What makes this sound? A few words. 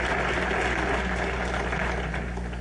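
applause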